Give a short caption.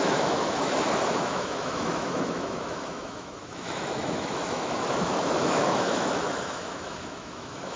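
Wind and small waves washing at the water's edge.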